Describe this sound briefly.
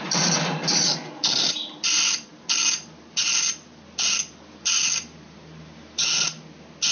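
Dusky lory screeching.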